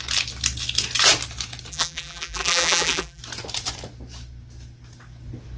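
Foil wrapper of a Pokémon card booster pack being torn open and crinkled in the hands, loudest about three seconds in, after which the rustling dies down to a few faint crinkles.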